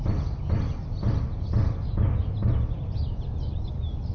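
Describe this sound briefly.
Small birds chirping throughout over a low steady rumble of outdoor noise, broken several times by runs of quick sharp taps.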